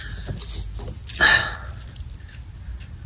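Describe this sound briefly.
Rustling handling noise as a beaded faux-pearl net collar is pulled open and handled.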